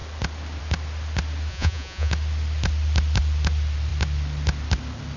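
Key-press clicks of a password being typed on a smartphone's touchscreen keyboard, a sharp click about every half second, over a steady low hum.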